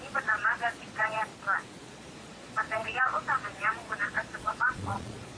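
Speech: a woman narrating, her voice thin with little low end, with a short pause in the middle.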